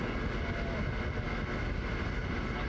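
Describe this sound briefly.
Steady machinery drone on a ship's deck, with a thin high whine held steady over a heavy rumble, and wind buffeting the microphone.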